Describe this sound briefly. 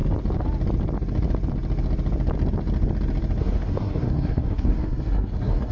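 Vehicle on the move off-road: a steady low rumble of engine and travel noise, with wind buffeting the microphone.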